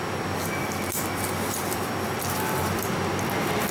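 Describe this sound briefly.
Handling noise from a steel watch being turned over in gloved fingers: the metal bracelet links click and the gloves rub over a steady hiss.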